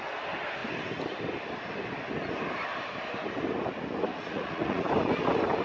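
Airbus A380's four Engine Alliance turbofans at takeoff power, heard from behind the aircraft as a steady jet-engine noise on the takeoff roll, getting louder about four and a half seconds in.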